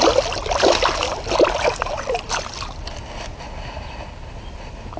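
Hooked smallmouth bass thrashing at the surface as it is played in close, with a few sharp splashes in the first couple of seconds, then quieter water lapping and trickling.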